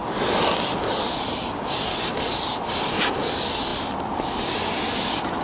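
Repeated rubbing, sliding hiss in stretches of about a second with short breaks, as a hooked carp is played on a fishing pole.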